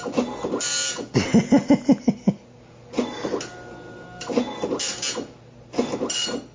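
Apple ImageWriter II dot matrix printer printing a colour graphic: a series of rasping passes of the print head, each under about a second, separated by short pauses, with a longer pause near the end.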